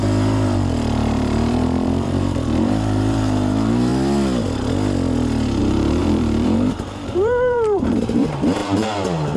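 KTM 250 EXC TPI's fuel-injected two-stroke single-cylinder engine pulling the bike along a trail, its revs rising and falling with the throttle. About two-thirds through it drops off briefly, then blips sharply up and back down, followed by a few quick throttle blips near the end.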